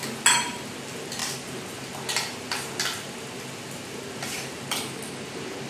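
Stainless-steel bowls clinking twice with a short ring as grated cucumber is tipped and tapped out of one bowl into another, then a spoon stirring and scraping through the curd in the steel bowl.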